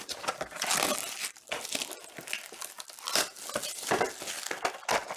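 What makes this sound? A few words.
shrink wrap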